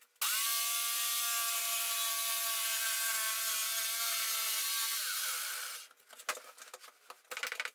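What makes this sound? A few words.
jigsaw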